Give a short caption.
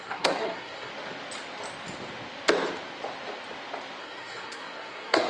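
Hammer blows on the flange of a composite wing mold as it is worked apart during demolding.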